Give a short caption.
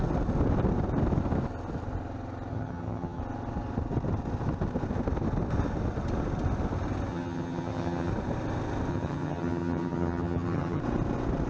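Kawasaki KLR650's single-cylinder engine running while the motorcycle rides a dirt road, with heavy wind rush on the bike-mounted microphone.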